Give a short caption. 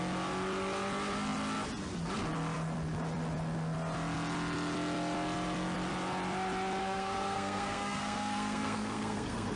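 Onboard sound of a historic saloon racing car's two-litre four-cylinder engine driven hard on a lap. The revs climb and drop repeatedly through several gearchanges, and it comes off the throttle for corners, over loud wind and road noise.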